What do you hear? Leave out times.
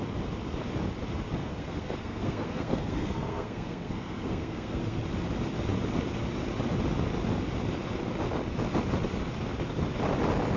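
Wind buffeting the microphone of a moving motorcycle, over the Kawasaki ZZR1200's inline-four engine running at a steady road speed.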